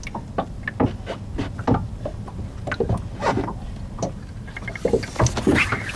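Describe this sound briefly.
Water lapping and slapping against the hull of a small wooden rowing boat, with irregular knocks from the boat and its gear while the angler stands fly casting.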